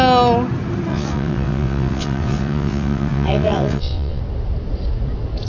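A child's voice holds a short note at the start over low steady background noise; near the end comes a sudden spray as a mouthful of water is spat out.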